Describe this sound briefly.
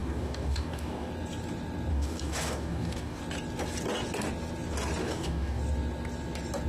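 Scattered plastic clicks and knocks as a CRT TV's circuit boards and black plastic chassis frame are handled and fitted back into place.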